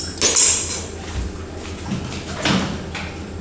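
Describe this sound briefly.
Cookware being handled at a kitchen counter and microwave.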